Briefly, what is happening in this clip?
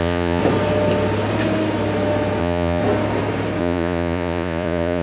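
Caterpillar M316D wheeled excavator's diesel engine running steadily under working load, with a whining tone that comes and goes as the hydraulics move the boom and bucket.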